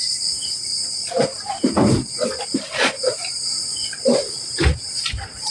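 Night insects chirping steadily in a high, even drone, with a few short knocks scattered through it.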